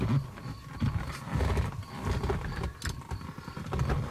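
Irregular knocks and clicks of a hand-held nut driver and screws against the plastic of a car dashboard, with handling rustle, as screws are snugged down by hand.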